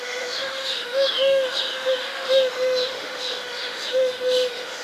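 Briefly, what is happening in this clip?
Birdsong soundtrack.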